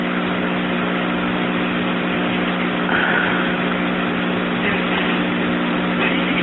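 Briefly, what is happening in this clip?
Steady low electrical hum of several tones over a faint hiss.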